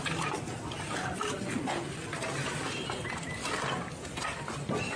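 Scattered knocks and clatters of wooden logs being handled and stacked on a cremation pyre. The sharpest comes about one and a half seconds in, and a couple more come near the end.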